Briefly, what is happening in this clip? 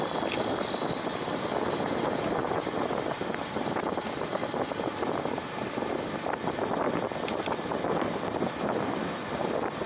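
Steady rushing noise of riding a bicycle: wind on the microphone and tyres rolling on the path.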